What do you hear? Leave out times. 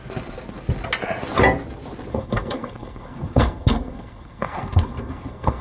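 Steel case of a Commodore 8050 dual floppy drive being turned over and set back down on a workbench: scattered knocks, clunks and scrapes.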